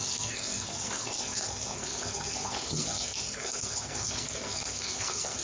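Fish pieces deep-frying in hot oil in a kadai: a steady high sizzle with many small crackles.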